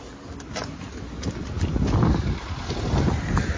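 Wind buffeting the phone's microphone, with a low uneven rumble and a few light clicks and knocks from handling.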